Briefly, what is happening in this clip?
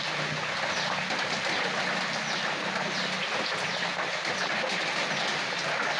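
Mustard gravy for tengra fish boiling in a kadai as the fried fish go in: a dense, steady crackle of small bubbling pops. Heavy rain hisses in the background.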